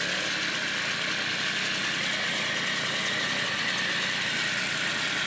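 Small two-stroke moped engine running steadily at low speed with its choke stuck on, so it won't rev up.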